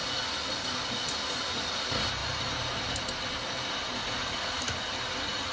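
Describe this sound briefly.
Metal lathe running and cutting a disc of high-strength steel, the blank for a spur gear.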